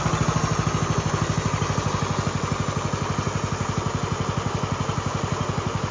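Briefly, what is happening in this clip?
An engine running steadily.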